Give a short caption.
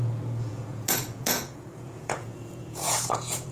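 A hammer striking a 27 mm socket to drive a new oil seal into a Honda CG125 front fork tube, with metallic taps.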